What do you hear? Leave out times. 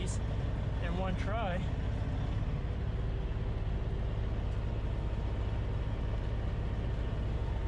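Kenworth W900 semi truck's diesel engine running, a steady low rumble heard from inside the cab.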